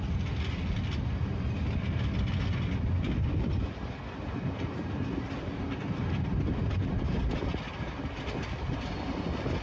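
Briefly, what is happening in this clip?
Train running along the track: a steady low rumble with the clatter of wheels over the rails.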